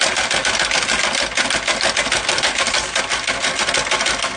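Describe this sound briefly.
1930s Chein Popeye Overhead Bag Puncher tin wind-up toy running: its clockwork and punching arms make a rapid mechanical clatter.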